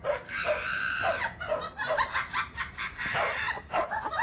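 Dogs yelping and squealing in quick, high-pitched cries, with one long high squeal from about half a second to one and a half seconds in.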